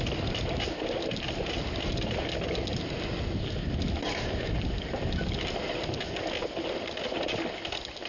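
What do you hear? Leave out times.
Mountain bike ridden fast down a dirt singletrack: wind rushing over the camera's microphone and the bike rattling over bumps and roots.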